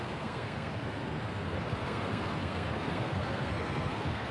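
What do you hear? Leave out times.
Steady rush of wind over the microphone of a camera riding on the side of a moving passenger train.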